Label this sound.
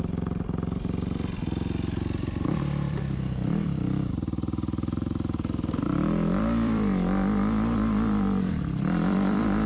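ATV engine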